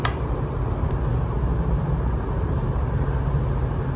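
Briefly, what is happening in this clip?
Steady low room hum.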